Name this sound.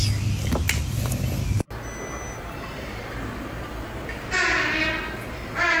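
wind noise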